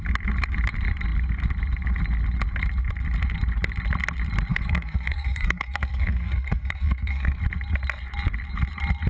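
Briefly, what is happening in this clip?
A mountain bike rolling over a dirt and gravel trail, heard from a camera mounted on the bike: a steady low rumble of wind and tyres, with frequent small clicks and rattles as the bike goes over rough ground.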